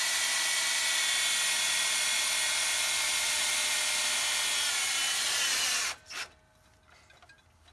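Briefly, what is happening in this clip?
Cordless drill driving a self-tapping screw into a metal exhaust pipe.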